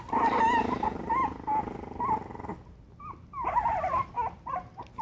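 Boston terrier puppies whimpering and squeaking in many short, high cries, with a low rough grumble during the first couple of seconds.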